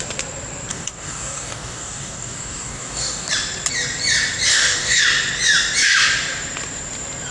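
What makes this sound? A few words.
bird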